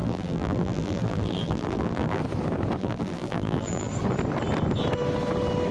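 Road traffic noise heard from a moving vehicle, with wind rumbling on the microphone. About five seconds in, a vehicle horn sounds one steady held note.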